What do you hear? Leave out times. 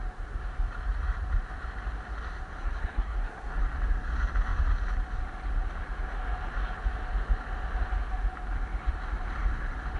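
Wind buffeting the microphone during a ski descent, a steady low rumble, with the hiss of skis sliding over packed snow.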